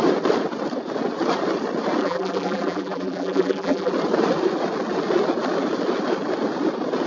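Strong wind buffeting the camera's microphone: a continuous rushing noise that surges and dips.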